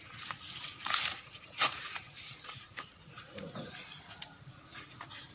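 Footsteps crunching on dry fallen leaves, with foliage rustling, as a series of irregular crackles; two louder crunches come about one and two seconds in.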